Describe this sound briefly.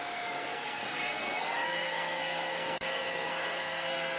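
Mobile crane's engine and hydraulics running under load while it holds a houseboat on its slings. The sound is a steady mechanical whine that shifts to a new pitch a few times.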